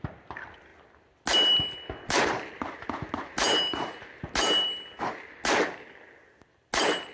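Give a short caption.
Metallic clicks of a pistol magazine being changed.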